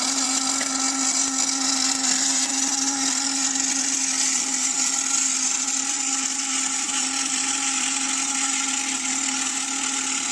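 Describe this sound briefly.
Automatic circular seam welder welding the circumferential seam of a gas-tank shell: a steady arc hiss with a constant electrical hum underneath, unchanging throughout.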